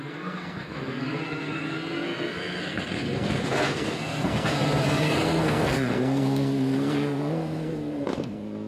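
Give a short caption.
Several rally cars at full throttle on a gravel stage, passing one after another. Their engines rev high, dropping and climbing again with gear changes and lifts, while loose gravel scrabbles and sprays under the tyres.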